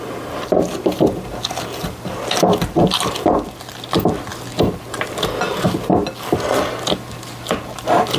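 Hands squeezing and kneading soft chapati dough in a glass mixing bowl. Irregular squelches, slaps and knocks against the glass start about half a second in, as a splash of water is worked in to soften a dough that was a little tight.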